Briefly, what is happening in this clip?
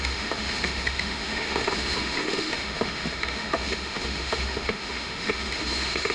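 Airflow rushing over a camera mounted on a hang glider in flight, with a low buffeting rumble and scattered sharp clicks and rattles.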